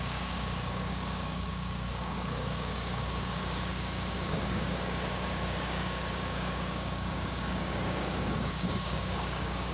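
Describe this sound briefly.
Pressure washer running steadily, its high-pressure jet of water hissing as it sprays the car's rear bumper and exhaust tips, with a steady low hum from the machine underneath.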